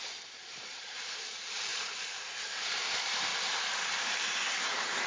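Skis sliding over packed snow: a steady hiss that gets louder about three seconds in.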